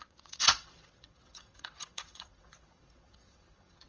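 Plastic-and-card blister pack of a coin-cell battery being peeled and torn open by hand: one loud crackle under a second in, then scattered light clicks and crinkles.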